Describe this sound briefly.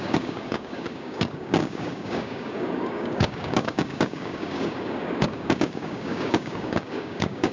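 Fireworks barrage.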